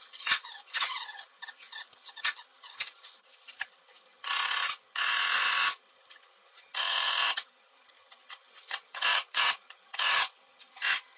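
Small metal clicks and taps, then two longer harsh scraping sounds, then several short sharp taps, as the crimped end cap of a cordless drill's small DC motor, held in a vise, is worked loose with a screwdriver and wooden mallet.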